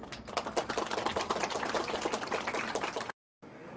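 Scattered hand clapping from a small group of people, a dense run of quick, uneven claps that cuts off suddenly near the end.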